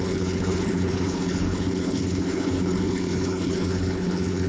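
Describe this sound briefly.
An engine running steadily at idle, an even low hum that holds the same pitch and level throughout.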